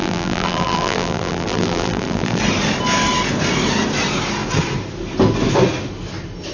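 KONE EcoDisc elevator running: doors sliding and the car moving with a steady mechanical whir, broken by several knocks, a sharp one at the start and a cluster near the end. Faint short beeps sound now and then.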